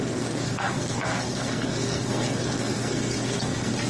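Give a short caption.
Loaded baked potato salad sizzling with a steady faint crackle on a warming plate set low, with a few soft clicks of a spoon in the food.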